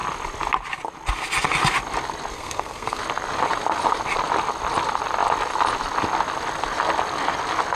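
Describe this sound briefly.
Fat-bike tandem riding over a rough, stony dirt track: continuous irregular rattling and clattering as the fat tyres roll over stones and the bike and camera mount shake.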